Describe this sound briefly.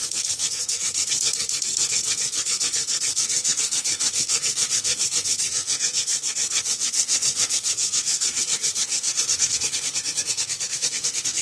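Hand-drill spindle spun back and forth between the palms, its tip grinding in the socket of a goldenrod gall hearth: a steady, high, hissing friction rub with rapid flutter.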